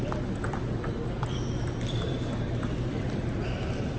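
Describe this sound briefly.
Table tennis rally.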